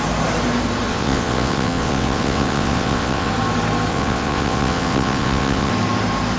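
Diesel engine of a SANY SY155W wheeled excavator running steadily while it digs.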